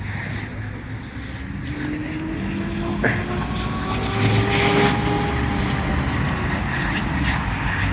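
Steady traffic noise from a busy road, with wind on the microphone. A faint vehicle hum swells and slowly shifts in pitch through the middle, and there is a single click about three seconds in.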